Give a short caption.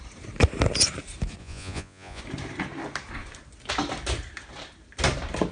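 Handling noise: a few scattered clicks and knocks with soft rustling as a cable is set down and the recording camera is carried over to the TV.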